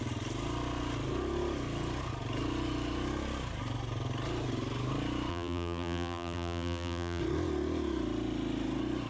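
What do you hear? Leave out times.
2017 KTM 250 EXC-F dirt bike's single-cylinder four-stroke engine under way on a trail, its note rising and falling with the throttle over and over.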